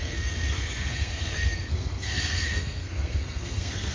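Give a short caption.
Freight cars rolling through a sharp curve with a steady low rumble.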